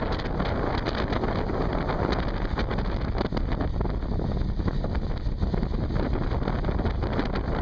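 Steady wind rush on the microphone aboard a boat under way, over the boat's engine noise.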